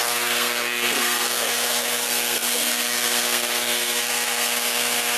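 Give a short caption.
Chicago Electric ultrasonic cleaner running a cleaning cycle, a steady electric buzz with a hiss over it, as it works a varnished carburetor in degreaser solution.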